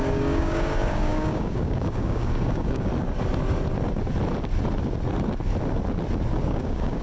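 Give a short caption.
Honda J32A 3.2-litre V6 swapped into a Civic, heard from inside the cabin, revving up hard through two gears with a quick gear change between the pulls.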